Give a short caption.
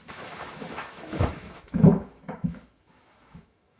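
Rustling and knocks of a fabric backpack being handled and lifted on a school desk.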